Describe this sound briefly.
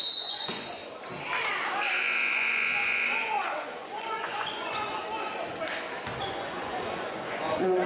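Gymnasium crowd chatter over basketballs bouncing on the hardwood court.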